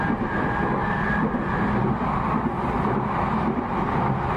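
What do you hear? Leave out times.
Steady interior running noise of an E233 series 0 electric multiple unit.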